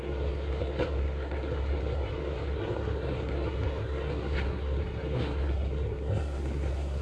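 Bobcat S185 skid steer's diesel engine idling steadily, with a few light clicks and knocks as the operator climbs out of the cab.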